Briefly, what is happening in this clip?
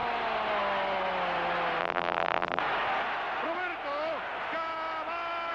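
A football commentator's long, drawn-out goal cry, held on one steady high note in three long stretches with short breaks for breath.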